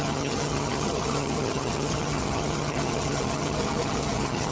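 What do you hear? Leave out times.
Tri-axle dump truck's diesel engine running steadily while crushed stone pours from the raised tailgate in a continuous rush onto the pavement.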